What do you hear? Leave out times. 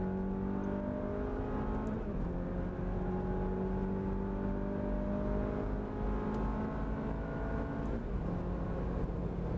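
Ferrari engine heard from inside the cabin, accelerating hard on a straight with its note climbing.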